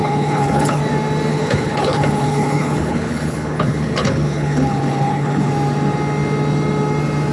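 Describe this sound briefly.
JCB 3DX backhoe loader's diesel engine running steadily under load as the backhoe arm digs mud.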